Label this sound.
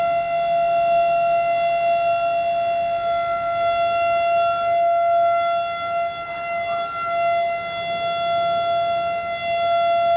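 alarm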